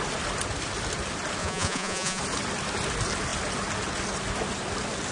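Steady outdoor background hiss, with a couple of faint, brief high ticks.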